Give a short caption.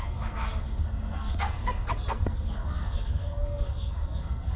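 Birds calling in a continuous chatter of short, quickly repeated chirps, over a low rumble.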